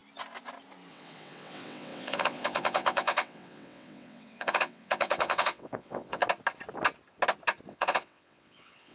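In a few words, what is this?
impact driver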